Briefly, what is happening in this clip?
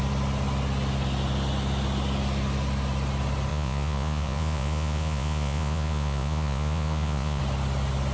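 Cessna 150's Continental O-200 four-cylinder engine and propeller droning steadily, heard inside the cockpit on final approach to landing.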